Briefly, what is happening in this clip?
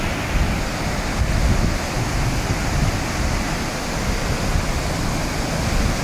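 Elappally Waterfall rushing steadily over rocks, a continuous roar of falling water.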